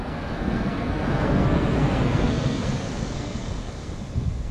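Ocean surf breaking and washing up the beach, swelling to a peak about two seconds in and then easing, with wind buffeting the microphone.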